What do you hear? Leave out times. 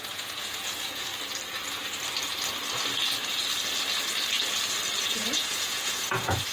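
Flour-coated chicken breast shallow-frying in oil in a nonstick pan.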